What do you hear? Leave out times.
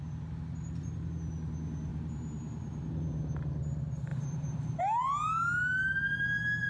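Fire engine's diesel idling.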